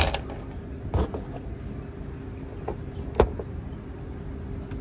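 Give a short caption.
Handling noises from wiring solar cables on a corrugated metal caravan roof: cables and plastic MC4 connectors being moved, rubbed and clicked, in scattered bursts of scrapes and knocks. A faint steady hum runs underneath.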